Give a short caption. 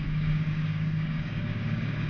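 Car driving along a road, heard from a roof-mounted camera: a steady engine drone under wind and road noise.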